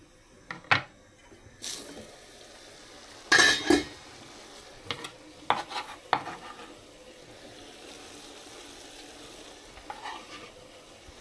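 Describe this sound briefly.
Chef's knife slicing pickled gherkins on a wooden chopping board: scattered sharp knocks of the blade on the board.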